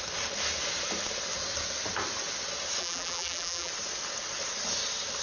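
Steady frying sizzle from shredded pointed cabbage sautéing in oil in a frying pan and hake burgers cooking on a ridged grill pan, with a couple of light utensil knocks.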